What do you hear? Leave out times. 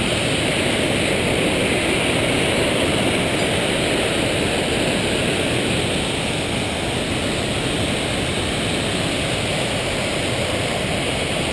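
A creek waterfall, its whitewater rushing steadily.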